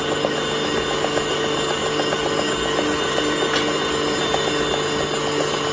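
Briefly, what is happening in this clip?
Electric stand mixer running, its flat beater turning through thick cheesecake batter in a stainless steel bowl.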